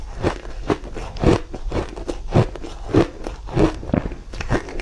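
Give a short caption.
Close-miked crunching of big mouthfuls of crushed ice being bitten and chewed: a rapid, unbroken run of crisp crunches.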